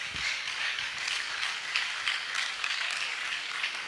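Congregation applauding: many hands clapping steadily.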